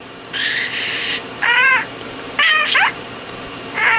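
A raspy, hissing sound, then a cat meowing twice in short calls about a second and a half and two and a half seconds in. The second meow falls in pitch.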